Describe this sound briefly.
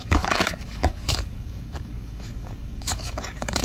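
A deck of oracle cards being handled and shuffled by hand: scattered soft rustles and clicks of cards.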